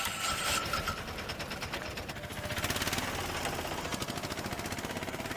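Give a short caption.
Motorcycle engine running at a steady road speed, a fast, even pulsing from its firing, with wind noise on the microphone.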